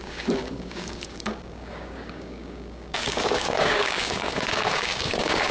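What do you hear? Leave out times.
Aluminium foil and a disposable foil pan crinkling and rustling, with scattered handling sounds as a smoked chuck roast is gripped and pulled apart by gloved hands.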